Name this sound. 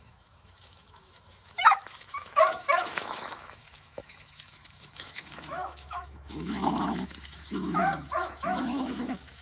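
puppy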